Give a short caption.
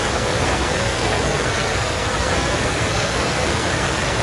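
Steady rush of the 9/11 Memorial reflecting pool's waterfalls, water sheeting down the granite walls into the pool and the central void.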